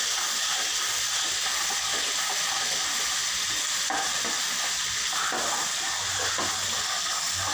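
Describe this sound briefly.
Hot oil sizzling in a nonstick wok as ginger garlic paste fries and is stirred with a metal spatula, with scattered scrapes and clicks of the spatula against the pan.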